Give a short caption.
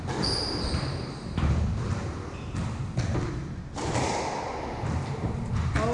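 Squash rally: a steady run of sharp ball strikes off the rackets and thuds off the court walls, with footsteps and the short squeaks of shoes on the wooden floor, echoing in the enclosed court.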